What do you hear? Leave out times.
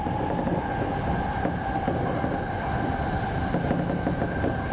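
Tōyō Rapid 2000 series electric commuter train running at speed, heard from inside the driver's cab: a steady rumble of wheels on rail with a held steady tone over it.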